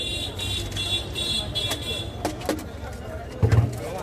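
Street traffic: a vehicle engine runs under about five short, high-pitched horn toots in the first two seconds. A few sharp clicks are heard, and a loud thump comes near the end.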